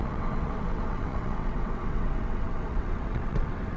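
Steady road and tyre rumble heard inside the cabin of an electric-converted BMW 7 Series rolling at about 30 mph with the motor's power off, so there is no engine or motor note.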